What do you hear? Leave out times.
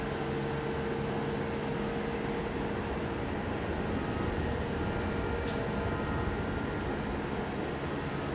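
Steady jet-engine noise from an airliner at taxi idle.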